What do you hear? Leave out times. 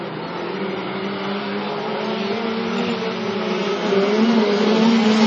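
A pack of standard-class autocross cars racing on a dirt track, several engines revving up and down at once in overlapping pitches.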